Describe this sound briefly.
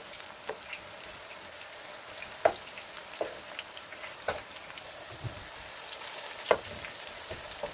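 Thin potato slices frying in hot oil in a wok: a steady sizzle with dense crackle, broken by a few sharp knocks of a wooden spatula against the pan.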